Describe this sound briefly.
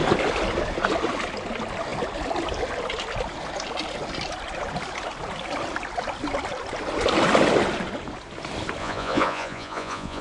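Flowing river water splashing around someone wading through the shallows, with wind rumbling on the microphone.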